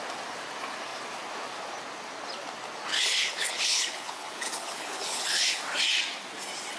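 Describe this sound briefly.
Steady rush of flowing water churned by smooth-coated otters playing and splashing.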